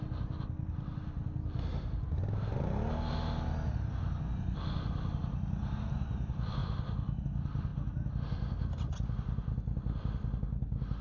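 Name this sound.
ATV engine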